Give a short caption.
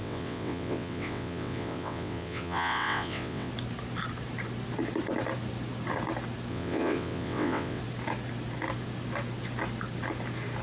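An ice cube being chewed and crunched in the mouth: irregular sharp crunches and wet mouth clicks, scattered unevenly, over a faint steady low hum.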